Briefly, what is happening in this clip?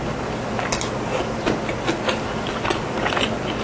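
Close-miked eating sounds: a person chewing mouthfuls of chicken kalguksu noodle soup, with wet mouth clicks and smacks at irregular moments.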